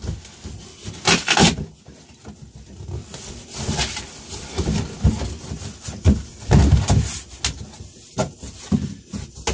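Cardboard box being torn open by hand: a series of rips and scrapes as the top is pulled apart and the flaps folded back. There are two sharp rips about one and a half seconds in, and the loudest tearing falls just past the middle.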